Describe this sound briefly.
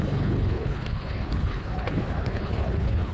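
Wind buffeting a GoPro's microphone while riding an automatic scooter, over the low steady rumble of the engine and road.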